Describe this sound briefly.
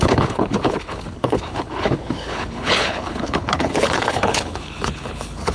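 Empty cardboard shoe boxes being crushed underfoot: irregular cracking, creasing and scraping of the cardboard as it folds and flattens.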